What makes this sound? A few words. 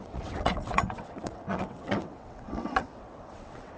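log clamp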